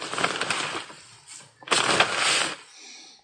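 Shredded paper rustling as it is shaken out of a brown paper bag into a plastic compost bin, in two bursts of about a second each.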